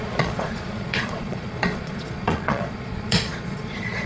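Wooden spatula stirring potatoes and onions in a nonstick frying pan, knocking and scraping against the pan about six times, the loudest knock about three seconds in. A steady sizzle of the soy and oyster sauce with its added water runs underneath.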